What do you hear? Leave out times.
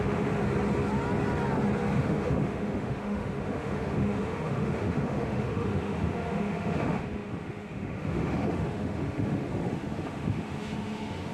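Pontoon boat's outboard motor running steadily at speed, over the rush of its churning wake and wind.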